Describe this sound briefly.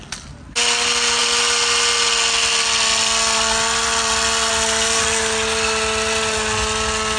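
Small electric winch motor on a model mini two-wheel tractor, whining steadily as it reels in a taut line under load.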